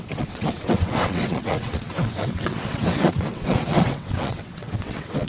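Close-up snuffling and breathing from a bulldog puppy and cattle sniffing at each other's noses, with irregular rustling and wind on the microphone.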